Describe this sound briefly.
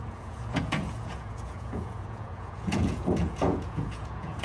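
American bully dogs thumping and scrabbling against a car's sheet-metal body as they jump onto it, in a few separate clusters of knocks over a steady low rumble.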